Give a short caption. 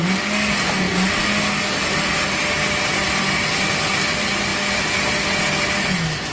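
Countertop blender motor running at speed, pureeing tomatoes, chiles, garlic and onion into salsa.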